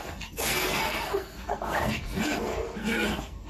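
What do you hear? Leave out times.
A child growling, yipping and whimpering like a dog in the role of a werewolf, in short irregular bursts.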